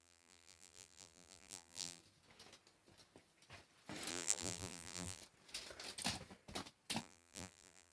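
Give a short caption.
Small dog scrabbling and scuffling on a hardwood floor while tussling over a plush toy: irregular bursts of claw clicks, sliding paws and rustling.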